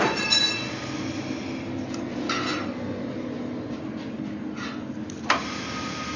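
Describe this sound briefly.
Metal lathe running while a boring bar cuts inside the weld-built-up bore of a steel part.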